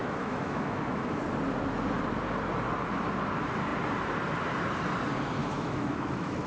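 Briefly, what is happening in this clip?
Steady traffic noise.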